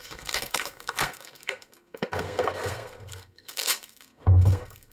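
Clear plastic blister packaging being torn open and handled, giving irregular sharp crackles and snaps, with one dull thump about four and a half seconds in.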